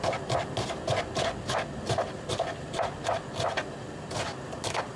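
Kitchen knife chopping fresh broad bean pods into small rounds on a wooden cutting board: a steady run of faint, crisp chops, about three a second.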